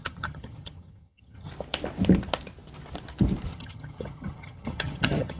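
A puppy scrambling about, making scattered light clicks and taps with a few soft thumps.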